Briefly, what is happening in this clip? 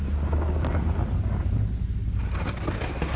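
Pickup truck with a front snow plow driving through deep snow.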